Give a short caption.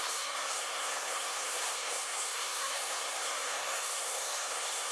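Steam locomotive's safety valves blowing off: a loud, steady hiss of escaping steam that does not let up, the sign of the boiler at full working pressure.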